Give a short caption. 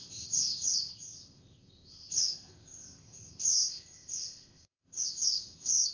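Female pleci (white-eye) calling busily.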